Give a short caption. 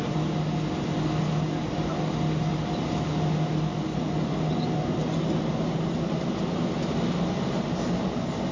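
Airbus A320 cabin sound from beside the wing, where its CFM56-5B engines run.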